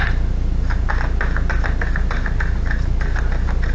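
A deck of tarot cards being shuffled by hand: a quick, irregular run of light clicks and flicks as the cards slide and tap against each other, over a steady low hum.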